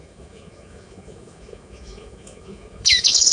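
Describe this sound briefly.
Female cucak kinoi calling.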